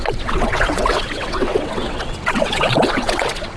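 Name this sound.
paddle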